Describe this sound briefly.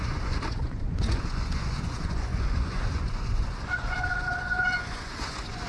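Wind buffeting the microphone of a camera on an electric mountain bike riding downhill over snow, with a steady rumble of tyres and trail.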